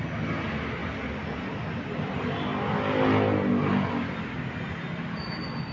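Steady traffic noise, with a motor vehicle's engine swelling and fading about halfway through.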